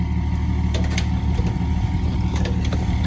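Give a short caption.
A vehicle engine idling steadily, with a few faint clicks and knocks.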